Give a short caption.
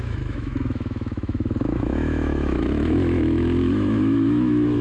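Dirt bike engine revving on a lap of a dirt track, its pitch climbing and dropping again and again as the rider accelerates, shifts and rolls off the throttle.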